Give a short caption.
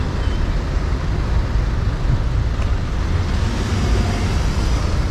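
Steady road traffic, vehicles passing on a busy road in a continuous low rumble.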